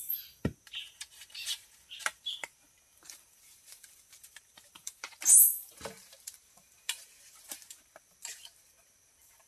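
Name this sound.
chopping, bird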